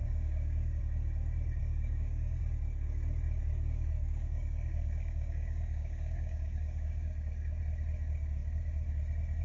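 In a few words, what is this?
truck engine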